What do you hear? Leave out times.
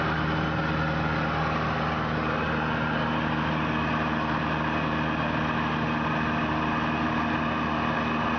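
Cessna 172Q Cutlass's four-cylinder Lycoming O-360 engine and propeller droning steadily in cruise flight, heard inside the cabin with the rush of air over the airframe.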